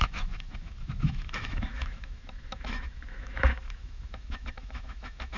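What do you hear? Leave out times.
Water sloshing and dripping around a kayak at rest.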